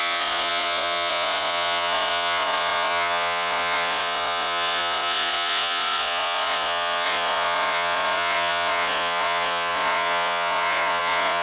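Remington cordless beard trimmer running with a steady buzz while it trims hair along the nape of the neck.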